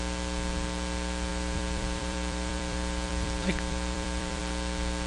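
Steady electrical mains hum in the recording, with a faint click about three and a half seconds in.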